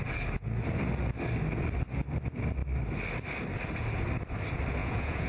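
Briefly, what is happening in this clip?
Sportfishing boat's engines running under a loud rush of churning, splashing water at the stern, with wind buffeting the microphone.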